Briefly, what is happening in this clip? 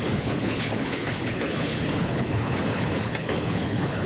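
Double-stack container freight cars rolling past close by: a steady, loud rumble of steel wheels on rail, with clicks from the wheels throughout.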